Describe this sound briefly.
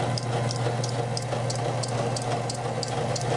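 Whirlpool appliance's motor and belt drive running.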